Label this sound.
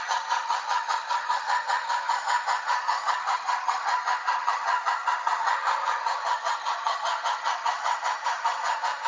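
model locomotive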